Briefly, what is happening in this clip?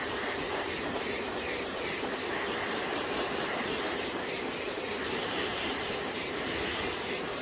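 Handheld hairdryer running steadily.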